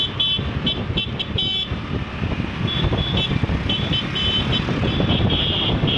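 Motorbike and scooter horns honking in quick, repeated toots over the steady rumble of two-wheeler engines and wind on the move. The honking comes in rapid bursts, pauses briefly about two seconds in, then picks up again with longer blasts near the end.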